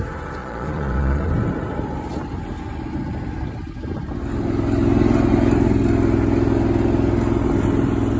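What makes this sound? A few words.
engine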